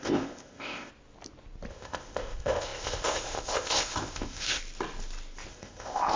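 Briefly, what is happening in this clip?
Hands handling and opening a cardboard trading-card box (2020 Topps UFC Striking Signatures): scattered rustling, scraping and small clicks of cardboard and paper as the box is turned over, its flap opened and the paper insert pulled back.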